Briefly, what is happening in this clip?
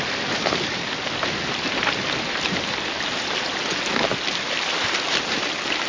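Heavy rain falling, a dense steady hiss scattered with many sharp drop ticks.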